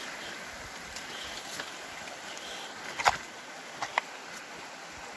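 Shallow creek water running in a steady rush. A sharp clack of loose rocks underfoot comes about three seconds in, and two lighter clacks follow about a second later.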